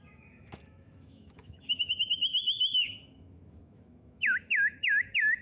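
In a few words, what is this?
bird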